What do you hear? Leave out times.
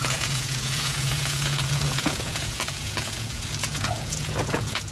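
Eggs and lamb sausages sizzling in fat in a heavy steel frying pan over campfire coals, with a spoon scraping and clinking against the pan.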